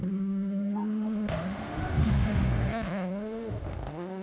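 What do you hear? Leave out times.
Toyota GR Yaris Rally1 rally car passing at full attack on several stage runs, its turbocharged engine climbing in pitch through the gears and dropping sharply at each shift or lift.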